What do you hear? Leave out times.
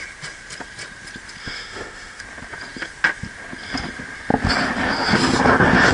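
Ring-shaped fish scaler scraping the scales off a whole mullet on a plastic cutting board: a run of short, quick scraping strokes.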